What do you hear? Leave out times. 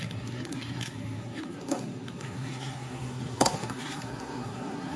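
Small hand tool working on an iPhone 11's opened aluminium rear housing, giving a few sharp clicks and taps.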